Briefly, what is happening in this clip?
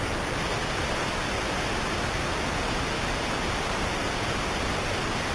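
Steady, even hiss with no distinct events, typical of a small camera's microphone noise.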